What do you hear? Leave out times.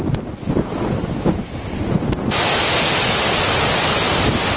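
Strong wind buffeting the microphone.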